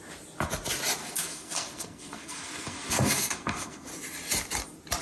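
Silicone spatula scraping and stirring sticky bread dough in a stainless-steel bowl: irregular scrapes and soft knocks against the metal, the loudest a little past halfway.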